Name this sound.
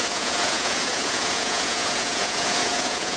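ship wake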